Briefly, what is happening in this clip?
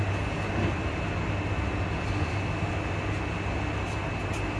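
Class 334 Juniper electric multiple unit heard from inside the passenger carriage: a steady low rumble as the train runs along.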